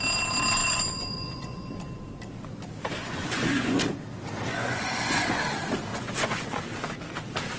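A single bell-like chime about half a second in, its tone fading away over the next two seconds. It is followed by rustling movement and a couple of sharp knocks.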